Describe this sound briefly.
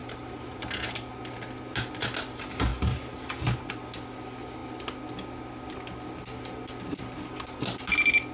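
Irregular small clicks, taps and light rattles of screws, a screwdriver and the plastic case of a portable cassette recorder being handled during reassembly.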